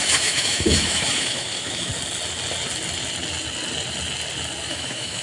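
Oil sizzling steadily in a frying pan around pieces of frying dough, with a plastic spatula knocking against the pan once about half a second in.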